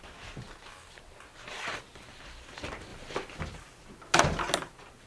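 Small clicks and rustles of paper pages in a file folder being handled, then a louder pair of knocks about four and a half seconds in from an office door being opened.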